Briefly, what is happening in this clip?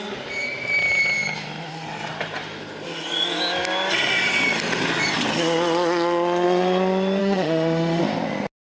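Two R5-class rally cars' turbocharged four-cylinder engines at full throttle, one after the other. The first revs up with its engine pitch climbing through the gears and cuts off abruptly.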